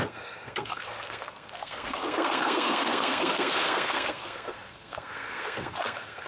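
A hooked fish thrashing and splashing at the surface right beside the boat. The splashing is loudest from about two and a half to four seconds in, then dies away. A few short clicks come before it.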